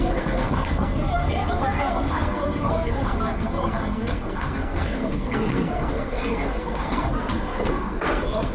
Roadside Market, Indoor market, Binaural recordings, Zoom H6+ Soundman OKM II